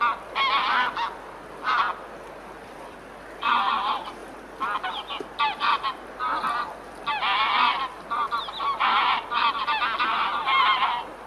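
Geese honking, many loud calls in overlapping bouts with short gaps between them.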